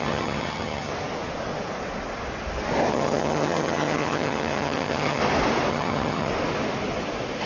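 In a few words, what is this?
surf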